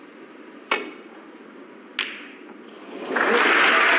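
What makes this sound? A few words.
snooker balls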